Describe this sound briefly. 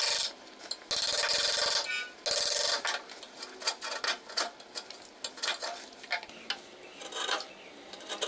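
Sharp bench chisel paring a mitre face on a wooden block, slicing off curled shavings.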